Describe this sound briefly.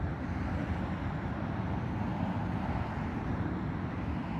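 Road traffic.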